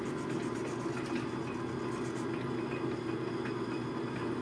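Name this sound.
lathe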